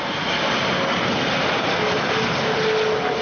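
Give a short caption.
A Boeing 747-400 freighter's four turbofan engines roar loudly as it passes low on final approach with its landing gear down, a whine riding on the rumble.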